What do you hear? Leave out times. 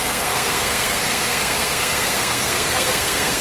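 Steady low rumble of road traffic.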